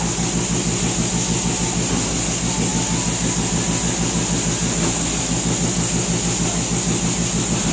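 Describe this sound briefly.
ABJZ40C concrete mixer pump running under load while its drum turns and discharges concrete, a steady engine hum with a high hiss over it.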